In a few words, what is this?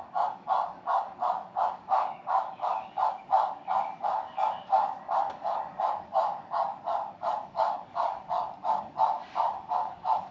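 steam locomotive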